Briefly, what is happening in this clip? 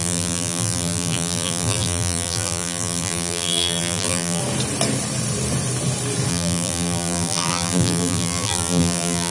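Besan-and-onion pakoras deep-frying in hot oil in a steel kadai, a steady sizzle, with a few sharp clinks as a metal ladle turns them against the pan.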